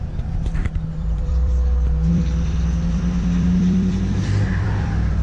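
Ford F-250 diesel pickup engine heard from inside the cab, floored so that it rolls coal. It climbs in pitch and loudness under hard acceleration, with a faint high whistle over it, then eases off about four and a half seconds in.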